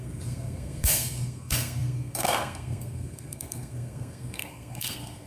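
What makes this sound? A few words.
egg cracking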